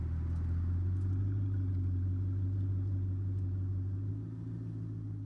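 Car engine running at a steady, deep drone, the pitch holding even; its tone shifts slightly about four seconds in.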